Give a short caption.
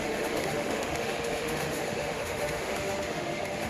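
MTH Premier O-gauge model train running: steady rolling rumble of the passenger cars' wheels on three-rail track, with a continuous diesel engine sound from the GP30 locomotive's sound system.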